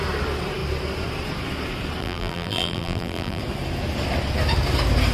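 Street background noise: a steady low rumble of traffic, with one sharp click about halfway through and the rumble growing louder near the end.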